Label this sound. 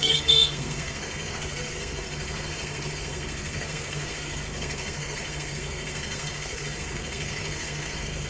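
horn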